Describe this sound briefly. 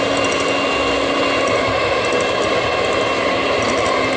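Moulinex electric hand mixer running steadily, its beaters whipping butter in a glass bowl into a condensed-milk buttercream.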